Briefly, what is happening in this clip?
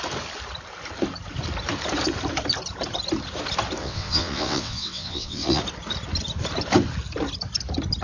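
Choppy sea water splashing and slapping irregularly against a small boat's hull.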